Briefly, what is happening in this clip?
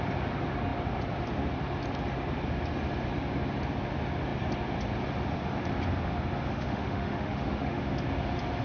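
Steady low rumble.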